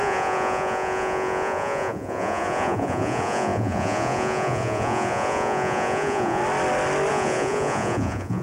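Formula-offroad buggy's engine revving hard, its pitch rising and falling as the throttle is worked on a steep dirt hill climb. Near the end the engine note drops away sharply and a steadier engine sound follows.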